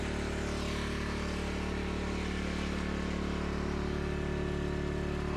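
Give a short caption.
Snowblower engine running steadily under load, its pitch shifting slightly now and then.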